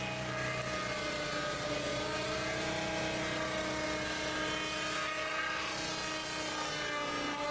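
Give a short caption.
Skid-steer rotating tree saw's circular blade spinning and cutting into the base of a tree trunk, over the ASV RT-120 track loader's engine running.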